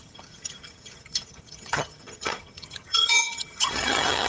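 A person chewing and biting a crunchy snack close to the microphone, with a few scattered crisp crunches. A brief bright ringing sound comes a little past three seconds in.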